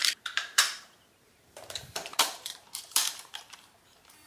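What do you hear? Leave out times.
Sony Handycam DCR-TRV6 MiniDV camcorder being handled: a run of sharp plastic clicks and knocks as its controls and cassette compartment are worked.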